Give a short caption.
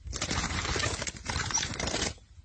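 Chukar partridges at a trap.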